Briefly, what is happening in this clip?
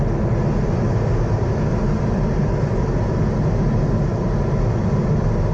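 Steady noise of jet aircraft in flight, engines and airflow.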